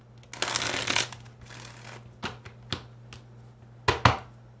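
A deck of tarot cards being shuffled by hand. A brief riffling rush comes about half a second in, followed by scattered sharp clicks and taps of the cards; the loudest is a quick double click about four seconds in.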